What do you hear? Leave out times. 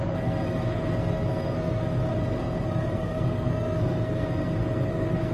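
Steady engine and rotor drone heard from inside a low-flying helicopter, with a constant whine over a low rumble.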